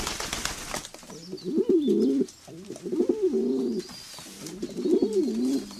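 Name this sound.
pigeon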